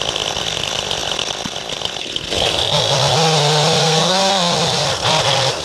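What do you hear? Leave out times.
Gasoline chainsaw cutting through a fallen tree trunk, the engine running hard under load in two long stretches with somewhat quieter running between them.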